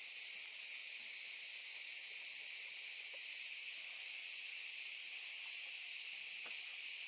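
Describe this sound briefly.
Cicadas buzzing in a dense, steady chorus from pine trees, one unbroken high hiss.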